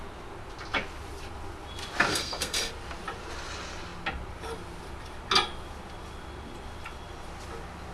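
Scattered light clicks and knocks, about half a dozen at uneven intervals, of things being handled at a clothes wardrobe, over a low steady hum.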